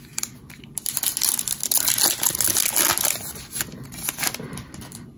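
Foil wrapper of a Panini Prizm football card pack being torn open and crinkled by hand. There is a dense crackling burst for about two seconds, then lighter, sparser crinkles as the cards come out.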